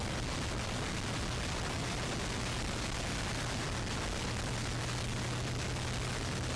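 Harley-Davidson V-twin motorcycle engine running steadily at cruising speed, heard from the moving bike under a heavy rush of wind on the microphone. A steady low engine hum sits beneath the noise and grows a little stronger about five seconds in.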